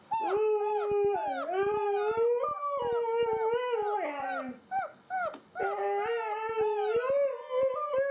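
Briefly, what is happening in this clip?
Siberian husky howling in a run of long, wavering, yodel-like calls that rise and fall in pitch, broken by short pauses.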